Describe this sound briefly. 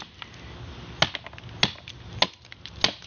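Hand axe chopping into a debarked birch log, hewing it roughly square.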